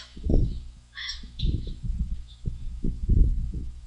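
Low, muffled thumps, irregular and several a second, with a short hiss about a second in.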